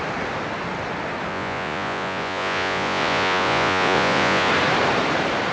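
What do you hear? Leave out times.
Small ocean waves breaking and washing up a sandy beach.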